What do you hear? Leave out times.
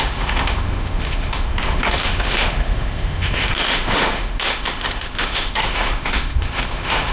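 Basset hound chewing something crunchy on a wooden floor.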